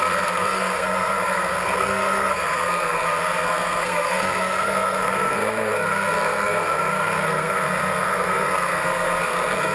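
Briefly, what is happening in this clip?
Multirotor drone's electric motors and propellers running steadily, heard loud and close from the aircraft itself.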